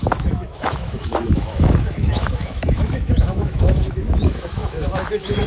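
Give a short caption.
Footsteps on gravel and broken stone, an irregular series of short scuffs and knocks, with people talking indistinctly in the background.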